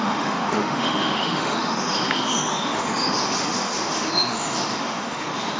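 Small songbirds singing in short, high whistled phrases over the steady rush of a shallow woodland brook. A quick run of rapid notes comes about halfway through.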